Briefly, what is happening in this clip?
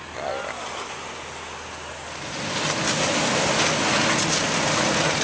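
A vehicle engine runs with a steady low hum.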